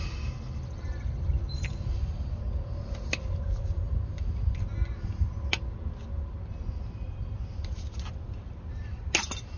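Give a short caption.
Needle-nose pliers clicking and scraping on the metal pivot washer of a drum brake shoe's parking-brake lever as the washer is pried and peeled away. A few sharp metal clicks.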